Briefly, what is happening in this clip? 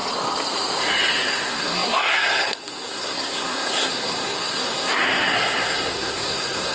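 Steady chorus of crickets and other insects. Over it, a man lets out two loud, breathy sighs, the first cut off abruptly.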